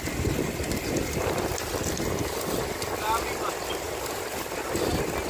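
Wind noise on the microphone of a camera moving along a road, a steady low rush that swells and dips slightly, with a few faint high chirps about three seconds in.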